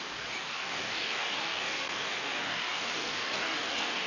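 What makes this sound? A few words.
model train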